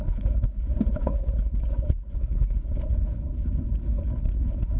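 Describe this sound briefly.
Mountain bike riding a dirt trail, heard through a GoPro mounted on the bike: a steady low rumble of wind and tyre noise, with sharp knocks and rattles as the bike jolts over bumps.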